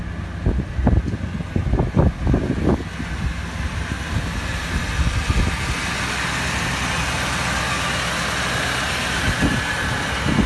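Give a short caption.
Chevrolet C/K pickup's engine idling steadily through tall straight exhaust stacks, running again after sitting for two years.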